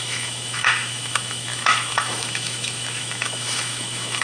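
Sharp plastic clicks and knocks as a Garmin Striker 4 transducer's mounting bracket is handled and fitted together by hand: a few separate clicks about a second apart, then fainter ticks, over a steady low hum.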